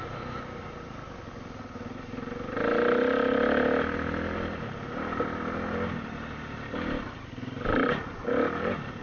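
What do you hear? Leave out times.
Dirt bike engine being ridden hard.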